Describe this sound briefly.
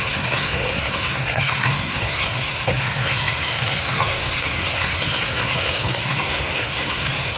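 Sliced okra with onions and chillies sizzling steadily as it stir-fries in hot oil in a nonstick wok, with a wooden spatula now and then clicking and scraping against the pan.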